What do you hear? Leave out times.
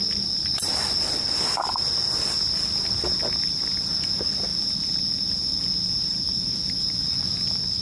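Insects trilling steadily in one continuous high tone, with a few sharp clicks here and there.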